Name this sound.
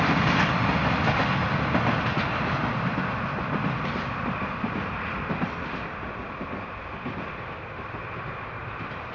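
diesel locomotive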